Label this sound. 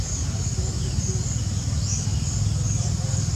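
insect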